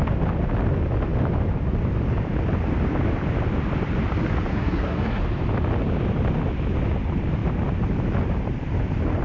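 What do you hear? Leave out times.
Steady road and wind noise of a car driving at speed, a constant rushing sound strongest in the low range, with wind buffeting the microphone.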